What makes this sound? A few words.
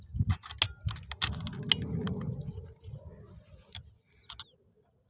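starling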